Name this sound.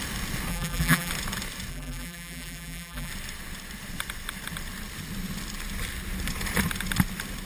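pulk sled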